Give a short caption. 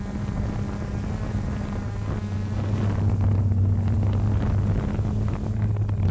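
Walkera QR X350 quadcopter's motors and propellers humming steadily, heard through its own onboard camera microphone, with wind rushing over the microphone.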